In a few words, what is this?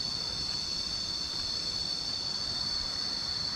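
insects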